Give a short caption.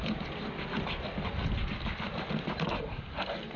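Knife chopping a whole fish into steaks on a wooden board: a few sharp knocks as the blade goes through the fish onto the wood.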